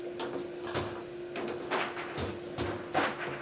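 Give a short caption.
Table football in play: irregular sharp clacks and knocks as the ball is struck by the players' figures and the rods slide and bang, some knocks much louder than others. A steady hum runs underneath.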